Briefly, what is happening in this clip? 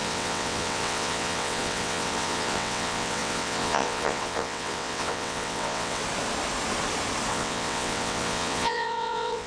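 Steady rush of turbulent water pouring below the bridge.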